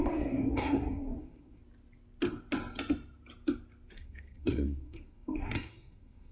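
Metal lathe running with its chuck spinning, winding down and falling quiet about a second in. Then a series of sharp clicks and clinks as the finished metal part is handled and taken out of the three-jaw chuck.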